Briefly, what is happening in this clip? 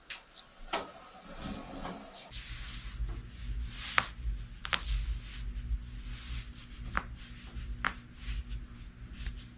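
Back cracking under a masseuse's feet: irregular sharp pops and clicks from the spine and rib joints as she stands and presses on the back.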